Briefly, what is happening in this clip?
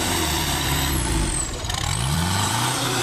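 Off-road 4x4's engine revving hard and repeatedly, its pitch climbing and dropping again and again as it drives through deep mud.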